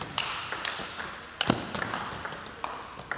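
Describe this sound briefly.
Table tennis rally: the celluloid ball clicks sharply off the bats and the table in quick succession.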